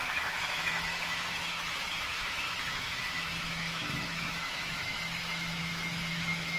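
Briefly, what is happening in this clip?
Model trains running on the layout track: a steady high-pitched electric motor whine over the rattle and hiss of small wheels on the rails, with a low hum that comes and goes.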